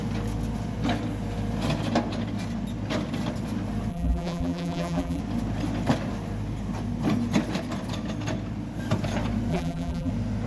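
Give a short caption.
Hidromek backhoe loader's diesel engine running steadily under digging load while the rear bucket cuts into and scrapes soil, with frequent knocks and clanks of the bucket and stones throughout.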